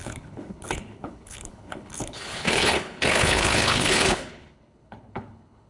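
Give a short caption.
A hand ratchet clicking a few times.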